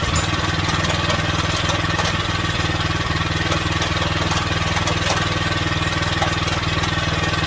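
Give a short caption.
The gas engine of a Norwood Frontier OS23 portable bandsaw mill runs at a steady, unchanging speed, with a few light clicks over it.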